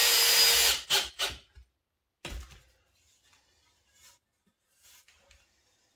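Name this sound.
cordless drill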